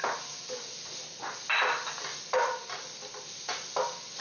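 Onions, garlic and ginger sizzling in hot coconut oil in a stainless-steel frying pan, with a steady hiss. A wooden spoon stirs and scrapes across the pan in about five separate strokes.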